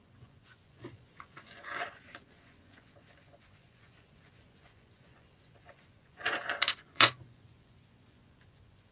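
Small metal clicks and clinks of a silver Pandora charm bracelet being handled, charms knocking against the chain. A light flurry comes about one and a half seconds in, and a louder one about six and a half seconds in that ends in a sharp click.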